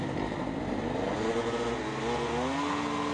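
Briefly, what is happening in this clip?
KTM 250 SX two-stroke motocross bike engine, heard from the rider's helmet, revving up and down as it is ridden over a dirt track.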